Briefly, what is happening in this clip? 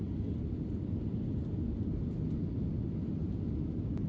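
Steady low cabin noise of a jet airliner descending with its flaps extended: engine and airflow noise heard from a window seat, even and unbroken.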